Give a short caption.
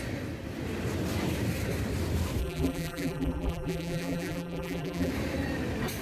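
Freight train's tank cars and covered hoppers rolling past, a steady heavy rumble with wheels clacking over the rail joints.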